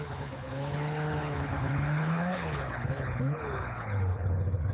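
Two-stroke snowmobile engine running under throttle. Its pitch climbs for about two and a half seconds, drops away, and settles to a lower, steady drone near the end.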